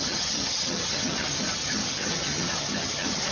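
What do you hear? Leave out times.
Steam locomotives, an LNWR 'Super D' 0-8-0 and BR Standard tank 80002, starting a train away.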